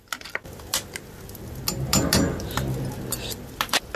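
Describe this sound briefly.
Lamb broth at a rolling boil in a large metal stock pot, with scattered sharp clinks of a slotted metal skimmer against the pot while the scum is skimmed off.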